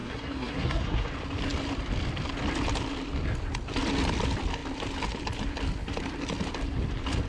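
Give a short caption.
Wind buffeting the camera microphone and tyres rolling fast over a dry, rocky dirt trail on a descending enduro mountain bike, with knocks and rattles of the bike over rough ground and a steady hum under it.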